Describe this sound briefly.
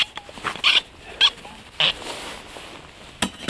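Close handling noise of a steel thermos flask and its screw cap: a series of short clicks and knocks.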